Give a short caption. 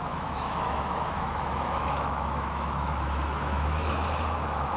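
Tram running along the track.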